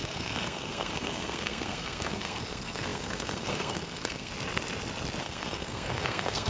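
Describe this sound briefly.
Pork belly and steak sizzling as they fry, a steady hiss with scattered faint crackles.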